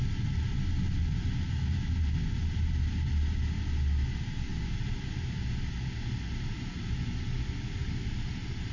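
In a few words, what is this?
outboard engine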